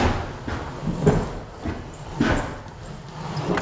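Automatic drywall flat box pushed along a ceiling seam on its extension handle, under heavy pressure to force joint compound out: faint scraping of the box over the drywall, with a few brief, faint high squeaks.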